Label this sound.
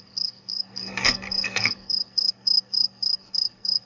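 insect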